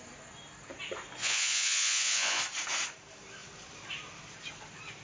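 Pressure cooker letting out a loud hiss of steam for about a second and a half, starting about one and a half seconds in.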